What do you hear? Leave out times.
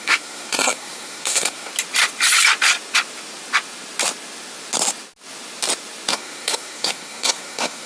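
Galvanized square hollow steel tubing being handled and set against a magnetic welding square: many short, light metallic taps, clicks and scrapes.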